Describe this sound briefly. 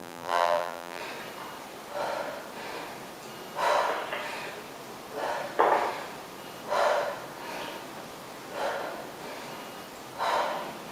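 A person's heavy breathing from exertion.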